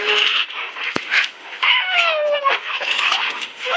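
Two dogs, a German Shepherd and a German Shepherd–Rottweiler mix, play-fighting with rough mouthing noises, a sharp click about a second in, and a falling whine about two seconds in.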